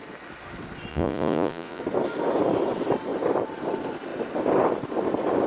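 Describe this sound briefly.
Piston engines and propellers of two Grob 109B motor gliders flying a display overhead, the sound swelling and fading several times.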